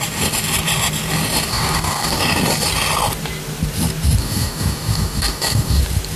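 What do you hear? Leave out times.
A small metal-tipped tool scraping and crushing pressed eyeshadow in its palette.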